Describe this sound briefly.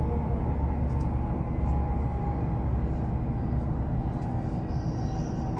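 Cabin noise inside an N700 series Shinkansen: the steady rumble of wheels and running gear on the track.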